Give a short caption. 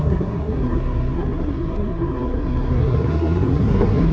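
Inside a Scania N230UD Enviro400 double-decker bus on the move: its five-cylinder diesel engine drones steadily, with light rattles from the body and a thin steady whine.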